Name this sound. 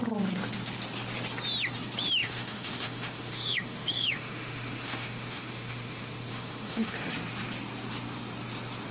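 chicken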